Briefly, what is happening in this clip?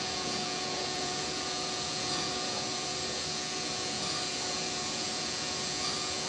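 Holztek R1325-3BF three-spindle CNC nesting router cutting and drilling an industrial wood panel, its spindles whining at steady pitches over the noise of the cut.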